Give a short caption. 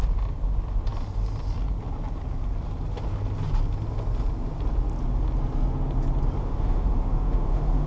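A 1999 GMC Suburban's 5.7-litre V8 and road noise heard from inside the cab as the truck accelerates from low speed up to highway speed.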